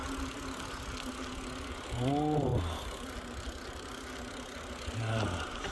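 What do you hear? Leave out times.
Rumble of moving over paving stones with a steady low hum underneath.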